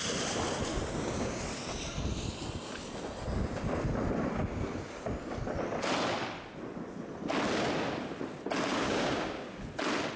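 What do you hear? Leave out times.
A Magnum WCKD SIX 'KAN' fireworks cake, 20 shots from 25 mm tubes, firing.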